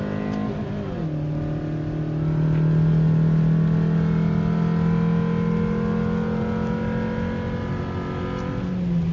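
Renault Scenic's engine through a baffle-less UltraFlow muffler, heard inside the cabin while accelerating. The pitch drops at an upshift about half a second in, the revs then climb steadily for several seconds, and a second upshift drops the pitch again near the end.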